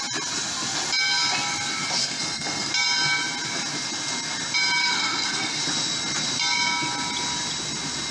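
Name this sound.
locomotive bell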